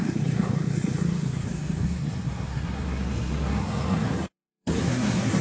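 A motor engine running steadily nearby, a low hum that cuts out for about half a second some four and a half seconds in and then carries on.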